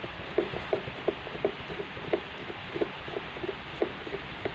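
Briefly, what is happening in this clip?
Screwdriver turning screws out of a Philips blender's plastic base: long runs of small quick clicks, with a few sharper knocks as the plastic housing is handled.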